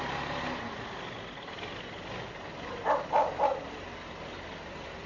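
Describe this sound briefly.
Scania T113 360 truck's diesel engine running at low speed as it pulls a heavy low-loader, a steady low hum under road noise.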